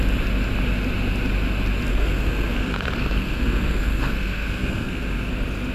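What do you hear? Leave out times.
Steady drone of a microlight's engine and propeller in cruise flight, with airflow noise, heard from inside the cockpit.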